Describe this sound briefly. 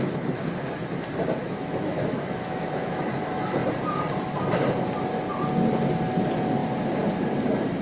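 A Kintetsu 1026 series electric train with Hitachi GTO-VVVF drive, running at speed between stations and heard from inside the car. The wheels rumble on the rails throughout, with steady whining tones from the traction motors that come and go.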